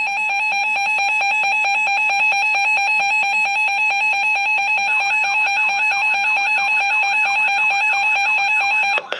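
Reecom weather alert radio sounding its warning alarm: a loud, rapid, evenly pulsed beeping, with a warbling tone joining about halfway through. Both stop suddenly near the end. The alarm signals that a severe thunderstorm warning has been received.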